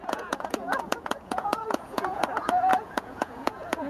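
Hands clapping, a quick uneven run of sharp claps, with voices calling out over them: spectators applauding a goal.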